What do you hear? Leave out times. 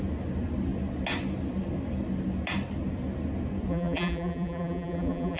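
A pet cat's sounds.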